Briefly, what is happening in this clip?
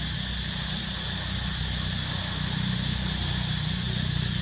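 Steady outdoor ambience: a continuous high-pitched insect drone over a low, steady hum like a distant motor.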